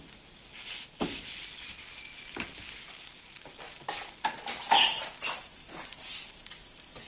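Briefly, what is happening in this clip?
Sweet potato batter sizzling in butter in a frying pan, with a utensil scraping and tapping against the pan.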